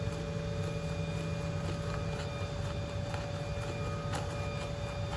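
Steady hum of workshop machinery, made of several constant tones over a low rumble, with a few faint scattered clicks.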